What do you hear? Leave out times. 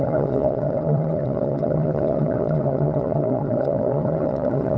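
Steady mechanical hum heard underwater, with a low drone and a higher tone held at constant pitch over a muffled watery hiss.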